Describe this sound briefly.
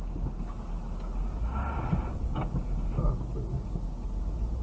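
Car dashcam audio from inside the cabin: a steady low vehicle rumble.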